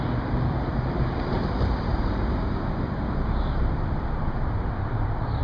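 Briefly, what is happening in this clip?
Steady, loud outdoor background noise, a low rumble with hiss.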